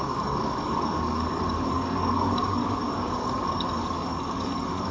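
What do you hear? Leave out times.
Red fox eating dry food from a bowl: faint scattered crunches and ticks over a steady hum and hiss.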